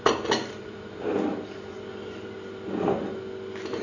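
Plates and tableware clinking as they are handled on a dining table: two quick sharp clinks near the start, then two softer, duller knocks about a second and three seconds in.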